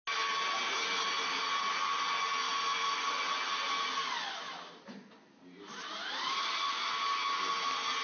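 Wall mural printing machine's motor running with a steady whine, winding down about halfway through, pausing for a moment, then spinning back up to speed.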